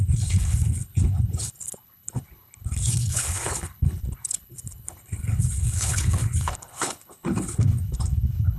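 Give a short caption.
Wet drift gill net being hauled by hand into a wooden boat: water dripping and splashing off the mesh, with rustling and handling knocks against the hull. It comes in stop-start stretches with short pauses between pulls.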